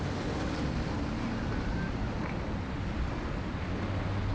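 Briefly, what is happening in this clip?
Outboard motor of a rigid inflatable boat running steadily through choppy water, over the wash of waves and wind noise on the microphone.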